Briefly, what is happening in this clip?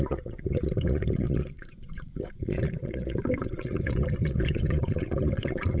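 Rushing, bubbling water noise recorded underwater, dense and low.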